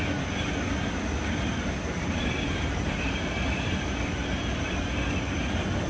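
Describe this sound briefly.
Steady rumble of a tour bus's engine and tyres on the road, heard from inside the cabin.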